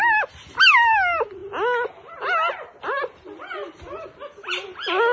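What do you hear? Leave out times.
Newborn F1B standard goldendoodle puppies squeaking and whimpering: a string of short, high-pitched cries and whines, their pitch sliding up and down.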